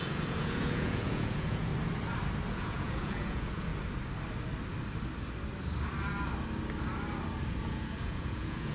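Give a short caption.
Honda NC750X motorcycle's parallel-twin engine running at low speed along with street traffic noise, a steady low rumble throughout.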